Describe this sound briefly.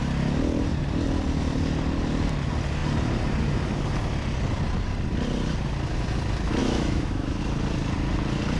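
KTM 350 Six Days dirt bike's single-cylinder four-stroke engine running under the rider, its note rising and falling over and over as the throttle is worked along a twisty trail.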